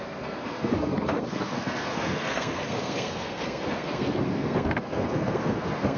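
Strong tornado winds buffeting the microphone: a loud, gusty rush of wind noise, with a couple of faint ticks about one and four and a half seconds in.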